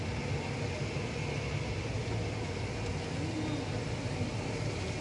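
Potato chips frying in a deep, sunken well of hot oil: a steady bubbling hiss over a low, even rumble.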